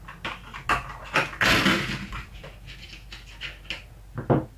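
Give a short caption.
Clicks and light clatter of small hard parts being handled.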